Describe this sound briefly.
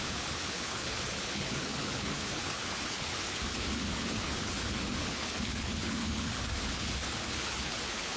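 Steady rain hissing down.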